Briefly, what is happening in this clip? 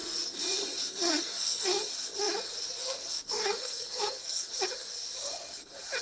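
Cast iron piston ring in an aluminium holding fixture being rubbed back and forth on wet and dry abrasive paper in a figure-of-eight, lapping it down to thickness.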